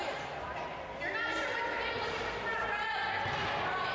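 Young children's high voices shouting, two louder calls about a second and a half apart, echoing in a large hall.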